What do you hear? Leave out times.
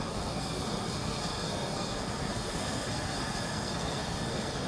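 F-35 fighter's Pratt & Whitney F135 turbofan engine running at taxi power.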